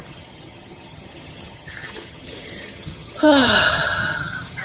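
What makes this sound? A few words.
chicken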